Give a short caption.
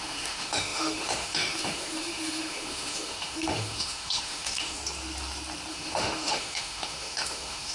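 Breaded chicken pieces deep-frying in hot oil in an aluminium pan: a steady sizzle with scattered sharp clicks and taps.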